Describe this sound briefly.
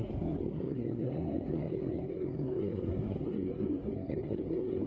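Yamaha Blaster's two-stroke single-cylinder ATV engine running under throttle as the quad rides along.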